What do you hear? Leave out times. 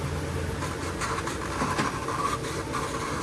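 Felt-tip marker drawing slowly on paper: faint, scratchy strokes, several short ones with brief pauses between them.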